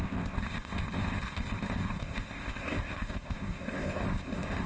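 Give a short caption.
Mountain bike descending a gravel forest road, heard from a handlebar-mounted camera: a steady deep rumble of wind buffeting the microphone and knobby tyres on loose gravel, with scattered rattles and clicks.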